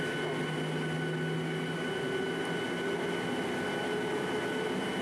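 Steady cabin noise inside a Boeing 737-800 whose CFM56 turbofans are running at idle before take-off: a steady high whine over a low hum.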